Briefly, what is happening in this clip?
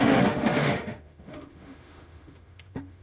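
Household belongings being handled and shifted: rubbing and scraping.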